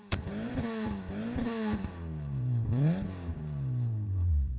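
Peugeot 106 Rallye 1.6 8-valve four-cylinder through a Sebring rear silencer, blipped several times with a sharp crack at the start and pops as the revs fall. The revs drop back to idle near the end.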